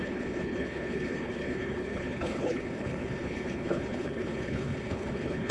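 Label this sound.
frying onions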